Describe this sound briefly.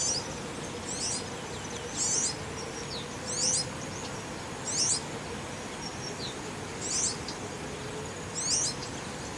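European serin calling.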